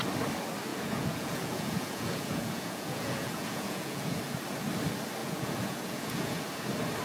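Grand Geyser erupting: a steady, even rushing of water and steam, much like surf.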